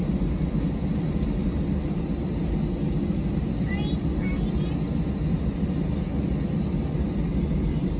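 Steady low rumble inside the cabin of an Airbus A321-200 taxiing: its jet engines at low thrust and the airframe rolling over the concrete.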